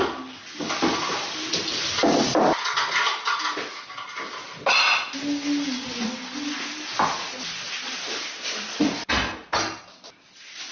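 Kitchen clatter: bowls, a tin and utensils knocking and clinking as they are handled and set down on a countertop, in irregular sharp knocks.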